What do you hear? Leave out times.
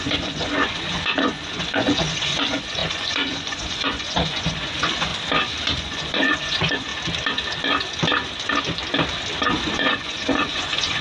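Chopped garlic sizzling in hot oil in a metal wok.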